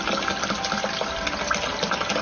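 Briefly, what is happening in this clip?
Water running and trickling through an opened drain chamber that is being rodded clear of a wet-wipe blockage, with small clicks and scrapes from the drain rod working in it.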